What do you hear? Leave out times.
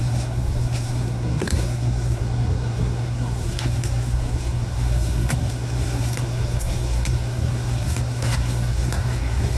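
Leafy herb sprigs being picked off by hand: small irregular snaps and leaf rustles over a steady low hum.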